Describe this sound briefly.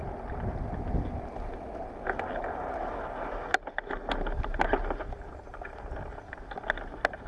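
Bicycle ride: steady rushing noise from tyres and wind, with scattered sharp knocks and rattles.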